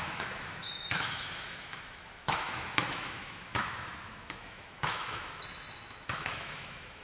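Volleyballs being hit and bouncing on a hardwood gym floor: sharp smacks every second or so, each echoing in the large hall. Two brief high squeaks are heard between them.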